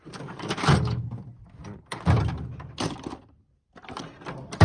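Steel tool chest drawers being slid shut and opened, with a series of knocks and clatters. There are sharp knocks about a second in and again around two and three seconds, a short pause, and a heavy thunk near the end.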